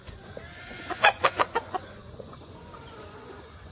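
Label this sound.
rooster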